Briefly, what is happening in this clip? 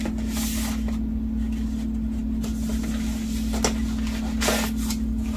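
Paper rustling and sliding as junk journal pages are turned and paper tags are pulled out and handled.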